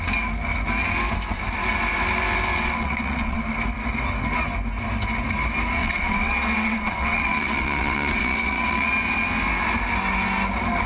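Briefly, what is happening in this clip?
Rally car engine heard from inside the stripped, roll-caged cabin, running hard at high revs on a special stage, its pitch rising and falling repeatedly as the car accelerates and slows.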